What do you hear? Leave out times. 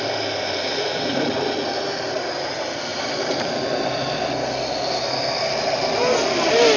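Small quadcopter's motors and propellers buzzing in flight, the pitch sliding up and down with the throttle.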